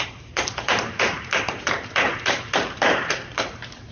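Brief applause from a few people: a dozen or so separate, sharp claps at about three or four a second, stopping shortly before the end.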